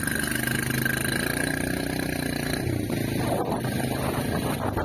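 Small motorcycle engine running as it pulls away with a passenger aboard, its note breaking briefly about three seconds in. Wind rush on the microphone grows toward the end.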